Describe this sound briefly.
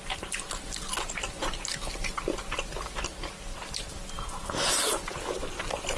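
Close-miked eating of chewy jjolmyeon noodles with shredded vegetables: steady wet chewing and crunching with many small mouth clicks, broken by a few louder slurps of noodles.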